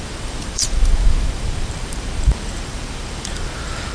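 A few scattered clicks from a computer keyboard and mouse while code is edited, the sharpest a little under a second in and another about two and a half seconds in, over faint room noise.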